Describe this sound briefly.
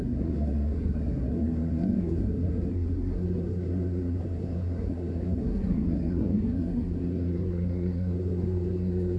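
Car driving at a steady pace on a paved road.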